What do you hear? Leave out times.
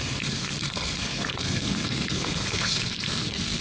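Pork belly strips sizzling and spitting in a stainless steel mess tin on campfire coals, mixed with the crackle of the wood fire.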